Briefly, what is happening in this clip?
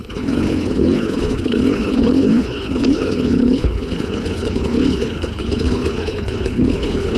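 Two-stroke KTM EXC enduro motorcycle engine revving up and down while riding a rocky trail, with clattering over the rocks.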